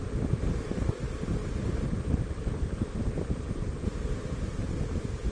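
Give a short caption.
Steady wind buffeting on the microphone of a Honda Gold Wing 1800 motorcycle moving at road speed, with road noise from the motorcycle beneath it.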